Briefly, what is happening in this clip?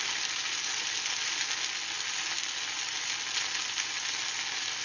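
Thick pancake batter, pre-cooked by mixing it with boiling water, frying in hot olive oil in a pan.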